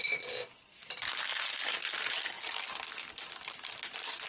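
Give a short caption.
Clear plastic bag crinkling as hands work ribbon spools out of it.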